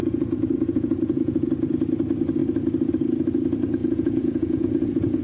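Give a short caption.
Quad bike (ATV) engine running steadily.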